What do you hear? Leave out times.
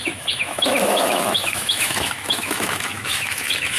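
Birds calling: a quick, repeated series of short high chirps.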